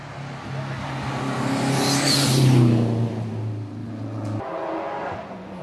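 Hill-climb race car at full throttle, its engine growing louder as it comes by, loudest about two and a half seconds in. About four and a half seconds in the engine note drops suddenly and picks up again at a new pitch, as at a gear change.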